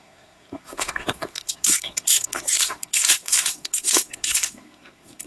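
Cordless Milwaukee M12 Fuel power tool running in the flywheel bolts on a Saab B204 crankshaft, in bursts of rapid clicking that start about half a second in, with a brief pause near the end. The bolts are being snugged before they are torqued to spec.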